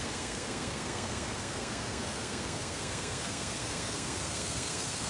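Steady rush of water running over boulders in a rocky stream below a waterfall. It cuts off suddenly near the end to a much quieter background.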